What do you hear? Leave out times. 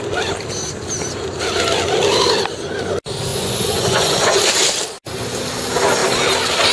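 Axial AX10 RC crawler truck driving: a steady electric motor and gear whine, with louder surges as it throttles up and its tyres scrabble over dirt, leaves and brick.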